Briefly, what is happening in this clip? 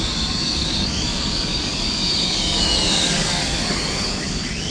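Holy Stone HS155 mini quadcopter drone in flight, its motors and propellers giving a steady high-pitched whine that dips and rises in pitch as it manoeuvres.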